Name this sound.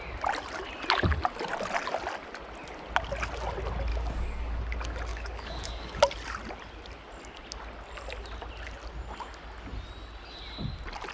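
kayak paddle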